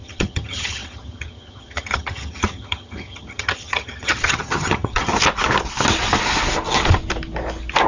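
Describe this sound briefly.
Irregular rustling and clicking handling noises close to the microphone, with scattered short clicks and brief crinkly rustles.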